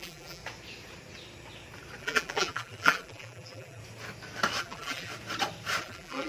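A wet dish sponge being pushed and rubbed into the neck of a plastic drink bottle: irregular rubbing, squeaks and crackles of the plastic, sharpest a little over two and a half seconds in. A faint steady low hum runs underneath.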